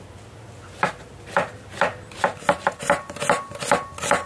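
Large kitchen knife slicing an onion into half-rings on a wooden cutting board: sharp knocks of the blade hitting the board, about two a second, starting about a second in and getting slightly quicker.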